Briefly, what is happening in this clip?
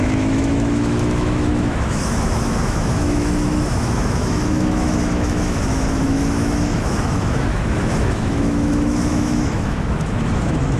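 KTM 690 SMC R supermoto's single-cylinder engine under hard riding, heard from on board the bike with heavy wind rush over the microphone; the engine note rises and falls as the rider accelerates, shifts and rolls off for corners.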